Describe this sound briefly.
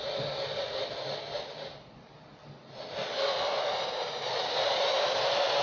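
Static hiss from a handheld Uniden CB transceiver's speaker as it scans the channels, with no voice coming through.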